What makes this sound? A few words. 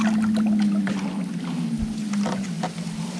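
boat engine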